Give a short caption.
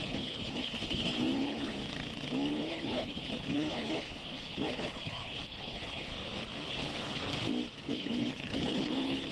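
Enduro motorcycle engine heard close up from the moving bike, revving up and down over and over as it is ridden along a dirt trail, over a steady hiss.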